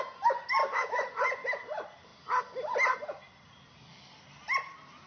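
German Shepherd barking in a fast string of short, high barks for about three and a half seconds, then once more about four and a half seconds in.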